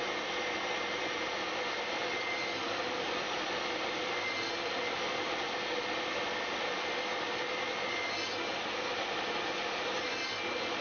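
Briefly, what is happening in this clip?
Table saw running steadily, its motor and blade spinning, with no change in level.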